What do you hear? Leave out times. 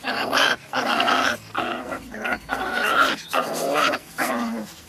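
Young puppies growling and barking.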